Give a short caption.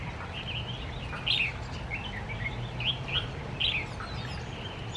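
Lesser goldfinches chirping: many short, high chirps coming irregularly throughout, over a steady low background noise.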